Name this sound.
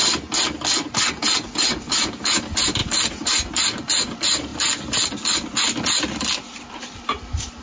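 ratchet wrench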